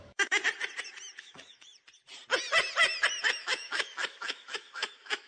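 High-pitched giggling laughter: a long run of short laughs, several a second, with a short break about one and a half seconds in.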